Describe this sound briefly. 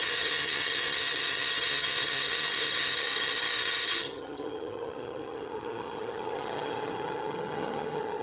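SUSAN-1030SMP electrofishing inverter buzzing under load as it powers a 500-watt halogen test bulb.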